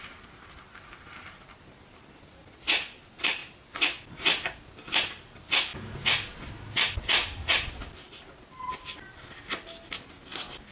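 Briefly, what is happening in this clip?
Knife chopping on a wooden cutting board.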